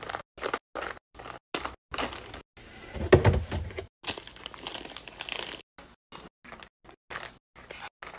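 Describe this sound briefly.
Plastic snack wrappers crinkling and rustling as wrapped packs are set one after another into a perforated plastic bin, with light taps and clicks of packs against the bin.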